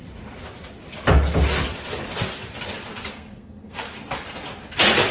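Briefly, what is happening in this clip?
A few knocks and thumps in a small room.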